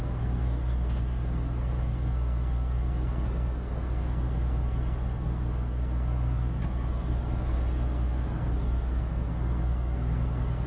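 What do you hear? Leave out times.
Steady low drone of a loaded inland cargo barge's diesel engine running under way, an even hum with no change in pace.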